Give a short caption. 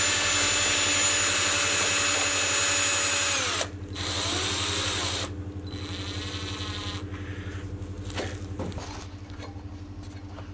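Cordless screwdriver fitted with a long bit, driving a long self-tapping screw down to a set height.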